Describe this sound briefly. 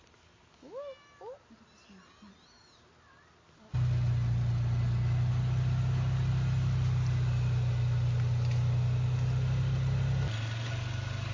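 A small kitten meowing a few times, thin rising and falling calls.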